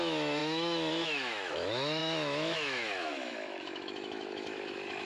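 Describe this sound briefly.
Two-stroke chainsaw revving up and down several times, falling back toward idle in between.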